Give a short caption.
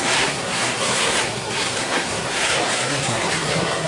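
Vintage 1906 Stephenson-built wooden streetcar riding along its track, heard from inside the car: a continuous rumble and rattle of the body and wheels over the rails, full of quick clicks, with a steady hum underneath.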